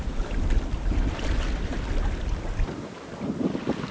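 Wind buffeting the microphone over the rush of water along the hull of a Nicholson 35 sailing yacht under sail. The wind rumble drops away sharply about three quarters of the way through, leaving the water noise.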